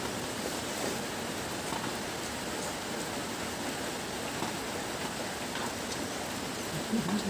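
Steady hiss of rain with a few faint clicks; a voice starts near the end.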